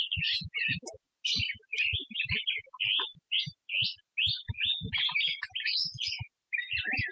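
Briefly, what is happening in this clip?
Small birds chirping continually, a rapid string of short high notes with hardly a pause, and faint low knocks scattered among them.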